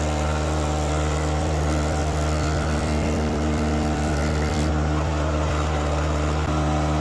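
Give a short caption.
Jointer running with its cutterhead spinning: a steady, even motor and cutterhead hum.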